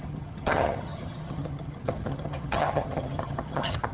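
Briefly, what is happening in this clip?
A small cardboard box of flat-pack furniture fittings being handled and its flaps opened: scattered light knocks and scrapes.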